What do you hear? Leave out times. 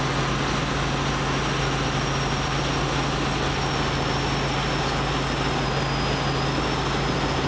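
Small helicopter in flight, heard from inside the cabin: engine and rotors run with a steady drone over a constant rushing noise, with a thin high whine that drifts slightly lower.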